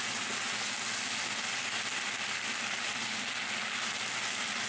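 Tofu cubes, oyster mushrooms and onions sizzling steadily in a hot nonstick frying pan as they are stirred with a wooden spatula.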